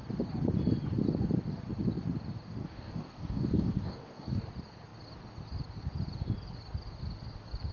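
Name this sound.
wind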